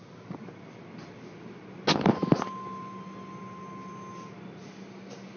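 Automatic car wash machinery running behind glass with a steady hum. A little over one and a half seconds in there is a burst of loud bangs, followed by a thin steady whine for about two seconds.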